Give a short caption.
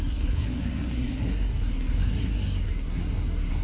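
BMW R 1250 GS Adventure's boxer-twin engine running under way, its revs rising and falling again and again with the throttle.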